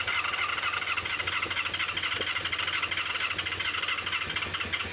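Electric starter cranking a Honda VFR400 NC24's V4 engine in a start attempt on freshly rebuilt carburettors, a steady fast pulsing whirr.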